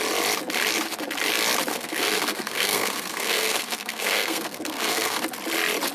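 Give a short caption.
Industrial sewing machine stitching a folded seam, with the thin, crinkly bag fabric rustling as it is fed through. The sound swells and eases in repeated surges.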